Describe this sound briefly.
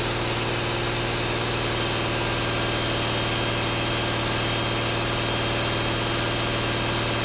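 John Deere 8.1L inline-six marine diesel running hard under full load on an engine dyno at about 2,300 rpm, with a steady high whine over the engine note.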